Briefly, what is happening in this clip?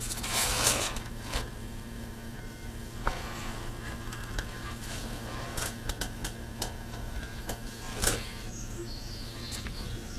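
Rustling and scraping of foam packing and cardboard as a CRT computer monitor is unpacked from its box, in a series of short irregular bursts over a steady low hum.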